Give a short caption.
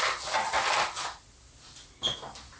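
Paper crinkling and rustling as contents are pulled out of a padded paper mailer.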